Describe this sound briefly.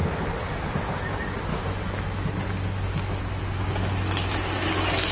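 Electric passenger train passing close overhead on a concrete viaduct: a loud, steady rumble and rattle that sets in suddenly and slowly eases off.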